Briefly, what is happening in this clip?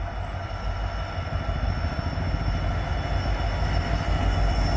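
Twin diesel locomotives hauling an express train as they approach and pass: a low engine rumble with a steady high whine on top, growing louder.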